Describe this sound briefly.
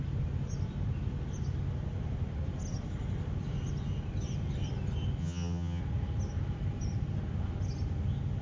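Boat engine idling with a low, steady rumble.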